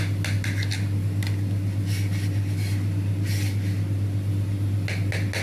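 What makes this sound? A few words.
plate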